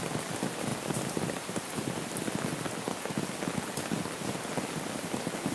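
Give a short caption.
Steady rain falling on an umbrella held overhead and on a wet asphalt road, a dense, even hiss of drops.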